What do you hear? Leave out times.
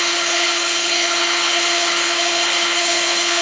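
MIG welding arc on aluminium sheet, with aluminium wire under pure argon: a steady hiss with an even buzz at one fixed pitch, burning without a break.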